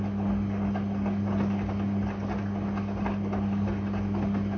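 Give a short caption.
Midea front-loading washing machine turning its drum during the wash.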